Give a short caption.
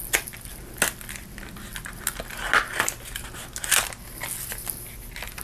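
Foil trading-card booster pack wrapper crinkling as it is handled, in separate sharp crackles.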